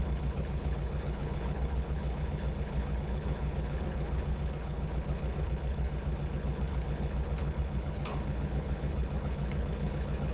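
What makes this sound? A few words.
tractor engine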